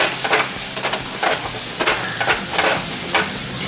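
Metal spatula scraping and stirring grated ridge gourd in an aluminium kadhai, about two strokes a second, over a steady sizzle of frying.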